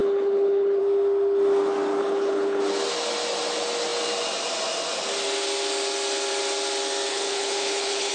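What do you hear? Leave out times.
Workshop dust collector running: a steady motor-and-fan tone over a hiss of air rushing through the ducting.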